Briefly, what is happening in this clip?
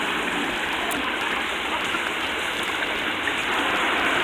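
Shallow creek water running steadily over rocks, a continuous even rush.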